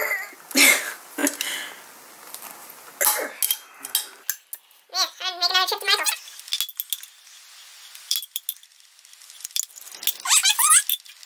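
Cheap hand-held hole punch being squeezed through the thin metal wall of a cat food can, giving a string of irregular sharp clicks and snaps. A drawn-out squeak comes about four and a half seconds in.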